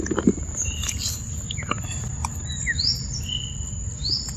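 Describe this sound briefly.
Forest ambience.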